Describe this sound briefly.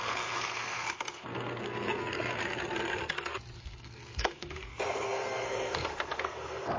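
Toy vehicles rolling down a board slope: the rolling rumble of their wheels, with clicks and knocks. The sound changes abruptly several times.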